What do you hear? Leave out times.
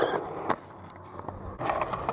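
Skateboard tricks.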